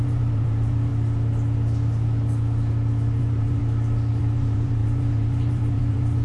Soundscapes > Urban
A recording of the harmonies produced by machinery in the bottom level of a parking garage. Also contains some drips in the background. Equipment: Pair Clippy Omni mics Zoom F3 Field Recorder